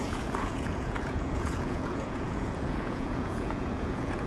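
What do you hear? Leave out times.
Double-stack container freight train rumbling steadily across a steel railway bridge overhead, with scattered clicks and clanks.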